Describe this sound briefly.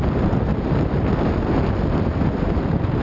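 Steady wind rushing over the microphone of a camera moving along at road speed, a low, even rush that covers any engine sound.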